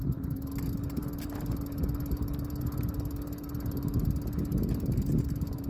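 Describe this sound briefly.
Electric hub motor of a Juiced Scorpion X e-bike whining steadily under way, its single tone rising slightly in pitch. Beneath it runs a low, uneven rumble of wind and tyre noise.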